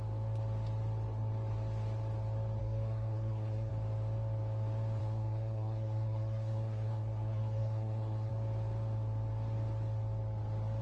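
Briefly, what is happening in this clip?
Motorboat engine running at a steady speed, a loud, even drone that holds its pitch throughout.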